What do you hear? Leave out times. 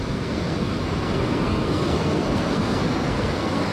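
Ocean surf breaking and washing up the sand, a steady rushing sound, with wind buffeting the microphone.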